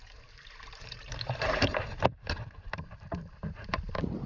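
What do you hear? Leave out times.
Water sloshing and gurgling around a camera held at and just under the surface.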